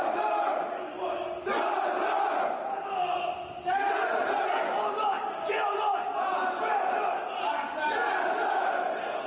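Drill instructors and recruits shouting at once: many loud men's voices overlapping in a continuous din of yelled commands and replies, dipping briefly about one and a half and three and a half seconds in.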